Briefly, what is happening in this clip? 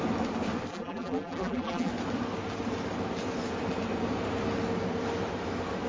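Interior cabin noise of a Scania coach cruising on a highway: a steady engine drone and road noise with an even pitch.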